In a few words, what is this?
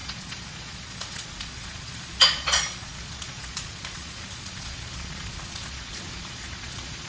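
frying rice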